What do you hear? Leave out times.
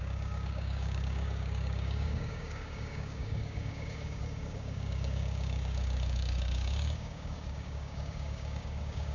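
A 1953 Farmall tractor's engine running while grading a gravel driveway, its level rising and falling with the work.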